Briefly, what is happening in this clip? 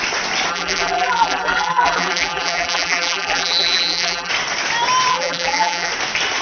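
Audience applauding, steady and sustained, with voices calling out over it.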